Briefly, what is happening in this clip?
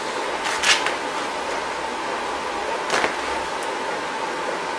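A few sharp metallic clanks of steel door parts and clamps being handled on a steel workbench.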